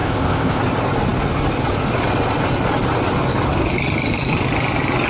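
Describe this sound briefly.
ATV engine running steadily while being ridden.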